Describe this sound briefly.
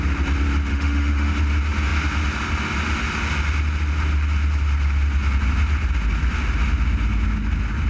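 Race car engine running hard on track, heard from an onboard camera, with a heavy low rumble throughout and engine pitch shifting up and down.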